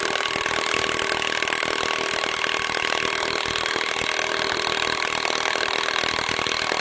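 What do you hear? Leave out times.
Porter-Cable 20-volt half-inch cordless impact wrench driving a long lag screw into a wooden beam.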